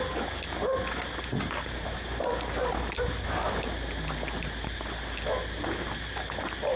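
Wagyu cattle in a feeding shed: short grunting sounds and scattered knocks and clicks.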